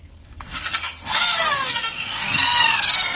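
Electric drill with a paddle mixer churning tile adhesive in a bucket: the motor starts about half a second in and whines, its pitch wavering slowly up and down as it works through the thick mix.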